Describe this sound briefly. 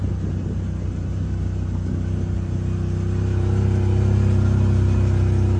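Side-by-side UTV engine running while driving a rough dirt trail, its note rising and falling with the throttle.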